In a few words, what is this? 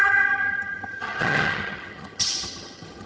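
squeaky toy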